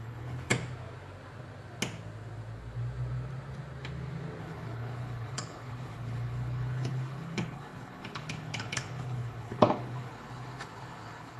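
Scattered light clicks and taps as a thin metal pick works at a phone's small power-button flex, with a cluster of quick clicks late on and the loudest tap about nine and a half seconds in, over a steady low hum.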